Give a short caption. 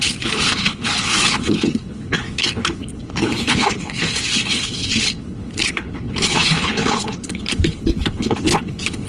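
Wet fish being dropped and shuffled into a plastic bucket: irregular scraping and rustling as they slide over one another, with many small knocks and clicks against the bucket.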